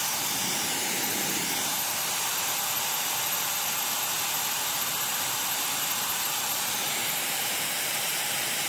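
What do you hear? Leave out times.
Small electric jet fan (air blower) running steadily, blowing air to cool heated phones: an even rushing hiss with a faint high whine.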